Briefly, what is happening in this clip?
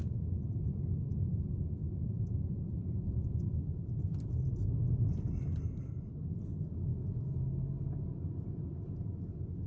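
A car's engine and road noise heard from inside the cabin while driving.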